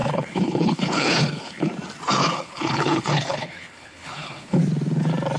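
Male lion roaring: a series of deep, rough calls about a second apart, with a short lull near the end before one more long call.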